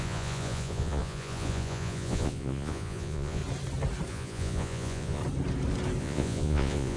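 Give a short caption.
Motorboat engine running at a steady pitch under the rush of water and spray thrown off the hull at speed, with wind buffeting the microphone.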